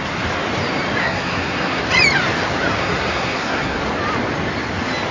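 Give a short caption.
Birds calling faintly over a steady outdoor hiss, in short scattered chirps.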